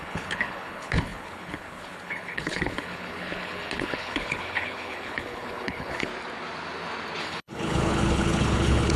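A run of irregular sharp clicks and knocks. After an abrupt cut about seven seconds in, a Predator 3500 inverter generator's single-cylinder engine runs with a steady low hum.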